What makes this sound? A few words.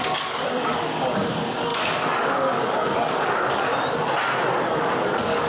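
gondola lift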